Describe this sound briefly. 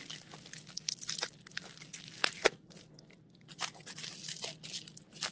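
Paper packaging crinkling, rustling and tearing by hand in irregular crackling bursts as a gift package is unwrapped.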